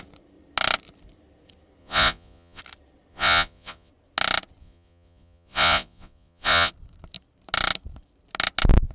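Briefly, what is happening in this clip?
A plastic-faced Thor mallet (UHMW head) striking a steel hollow punch through leather, about twenty sharp blows, often two in quick succession, with short pauses as the punch is moved to the next hole.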